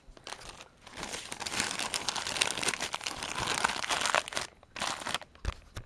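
White packing wrap crinkling and rustling as a camcorder is lifted out of its cardboard box and unwrapped. The rustle runs steadily from about half a second in for several seconds, then comes in two shorter bursts near the end.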